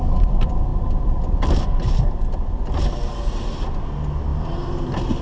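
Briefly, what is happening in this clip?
Car driving noise heard from inside the cabin.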